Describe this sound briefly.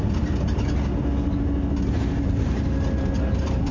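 Bus diesel engine running hard with a loud, rough thrash and a hoover-like whine.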